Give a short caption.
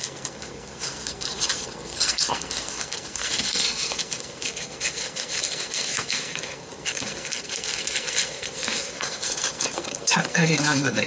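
Cut-out paper collage pieces being handled and shifted over a paper journal page: faint, scattered rustles and light taps, with a few snip-like clicks.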